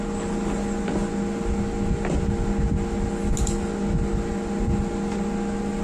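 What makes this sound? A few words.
speaker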